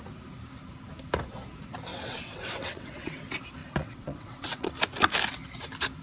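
Hands unpacking a cardboard box lined with white foam: rustling and rubbing of the foam and cardboard, with a sharp click about one and a half seconds in and a run of light knocks and scrapes near the end.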